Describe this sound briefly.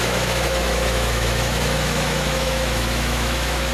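Miller Bobcat engine-driven welder/generator with its Onan Performer 16 gasoline engine running at a steady speed, growing steadily fainter as the listener walks away from it.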